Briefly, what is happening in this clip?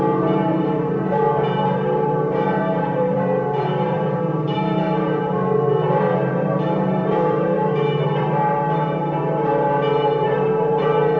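Swung church bells from a peal of five bronze bells tuned D, E, F sharp, G and A, cast or recast by Pruneri of Grosio in 1901, ringing together. Their strokes overlap in a continuous, uneven clangour of ringing tones.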